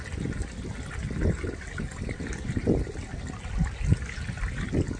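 Mountain stream water trickling down bare rock into a shallow pool, with irregular low gurgles and plops over a steady watery hiss.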